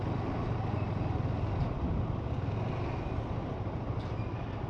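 Motorcycle running, heard from the rider's position as a loud, steady mix of engine and road noise that hardly changes in level.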